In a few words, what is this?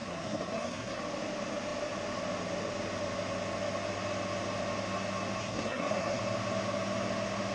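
car engine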